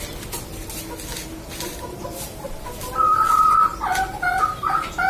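A chicken calling about three seconds in: one held note, then a run of short, choppy notes.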